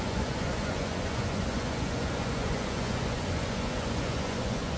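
Steady rushing of water, an even, unbroken noise spread from deep to high.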